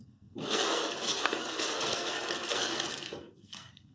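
Plastic building blocks clattering as a heap of them tumbles and scatters: a dense rattle of many small hard pieces starting about half a second in and dying away after about three seconds.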